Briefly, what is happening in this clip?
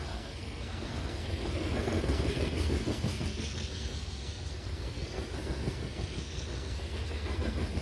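Freight train of steel coal hopper cars rolling past on the track.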